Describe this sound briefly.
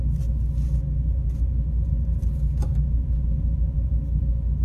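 Steady low background hum with a faint steady tone above it, and a few soft rustles and clicks from a cloth tape measure and marker pen being handled on a metal stirrup and paper.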